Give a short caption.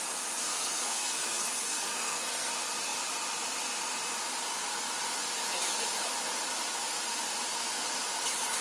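A CTP plate processor running, with a steady whirring rush from its motors, fans and rollers as plates are fed through.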